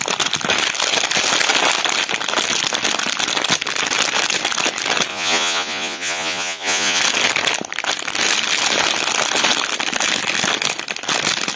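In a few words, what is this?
plastic bag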